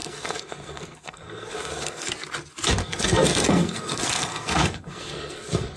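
Clear plastic bag crinkling and rustling as it is handled, with a cluster of sharper crackles from about three to five seconds in.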